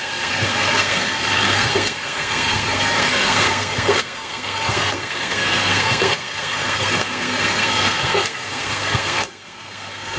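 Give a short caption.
Bottle packaging machinery running.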